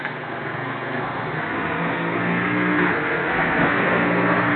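A motor vehicle engine running with a steady hum, growing steadily louder as it comes closer, over street noise.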